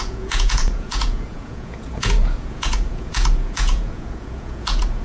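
Computer keyboard keys clicking as single presses at irregular intervals, about ten over five seconds.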